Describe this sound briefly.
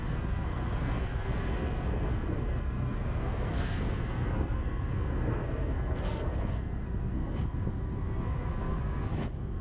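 A vehicle on the move: wind buffeting the microphone over a steady engine rumble, with a faint steady whine.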